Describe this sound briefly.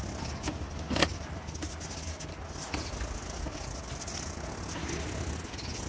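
A sandpaper strip rubbed back and forth around a knife's resin handle by hand, a dry scratching over a steady low hum.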